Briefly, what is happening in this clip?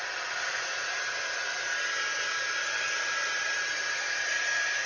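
Handheld hot-air dryer blowing steadily with a high, even whine, drying freshly applied chalk paste on glass.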